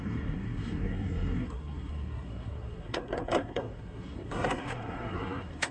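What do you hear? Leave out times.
Espresso machine being readied for a shot.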